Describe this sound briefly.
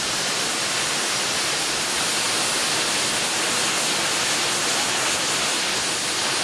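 Southern Railway U class steam locomotive 1638 hissing steam.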